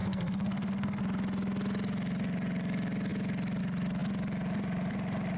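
Predator 212 single-cylinder four-stroke engine idling with the choke just turned off. It settles into a steady, even idle about half a second in.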